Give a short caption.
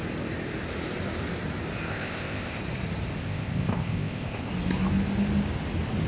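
Steady low rumble of distant road traffic.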